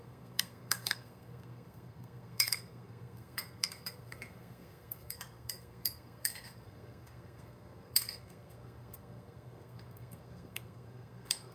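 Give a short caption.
Small metal spoons clinking against small glass bowls as spices and pastes are scooped and stirred.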